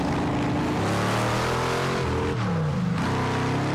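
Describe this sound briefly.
Monster truck's supercharged 1,700-horsepower dragster engine running loudly, its revs rising and falling a few times.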